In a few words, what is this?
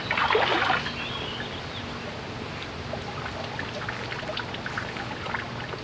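river water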